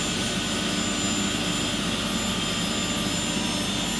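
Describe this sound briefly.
Table saw running steadily as a small block of wood is fed into the spinning blade along a crosscut fence.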